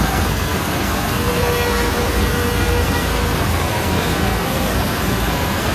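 Diesel engines of two backhoe loaders running steadily under load as they hoist a heavy steel hot-press frame: a continuous low rumble.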